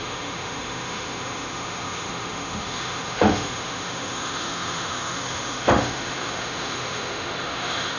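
An engine running steadily, with two short, louder bursts about two and a half seconds apart.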